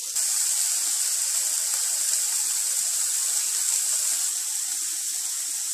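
Diced onions sizzling in butter on a hot flat griddle pan: a steady high hiss that picks up slightly just after the start.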